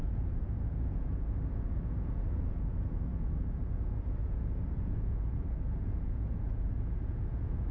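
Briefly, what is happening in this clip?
Inside the cabin of a 1978 Datsun Z-car cruising at highway speed: the steady drone of its straight-six engine under tyre and wind noise.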